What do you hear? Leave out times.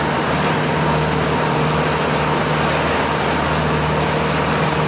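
Mercury 60 hp outboard motor running steadily at a constant speed on a small motorboat under way, with water rushing along the hull and wind noise.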